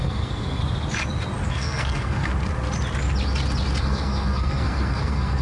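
Small songbirds calling. A thin held whistle comes near the start, then scattered chirps, then a fast trill of repeated notes through the second half, all over a steady low rumble with a few faint clicks.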